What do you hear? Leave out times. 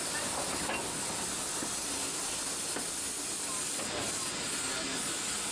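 Steady steam hiss in the cab of a small narrow-gauge steam locomotive, with scattered light clicks and knocks.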